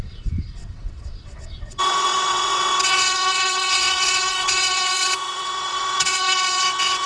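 A small high-speed power tool switches on abruptly about one and a half seconds in and runs with a steady high whine, dipping briefly near the middle. Before it starts there is low rumbling and knocking.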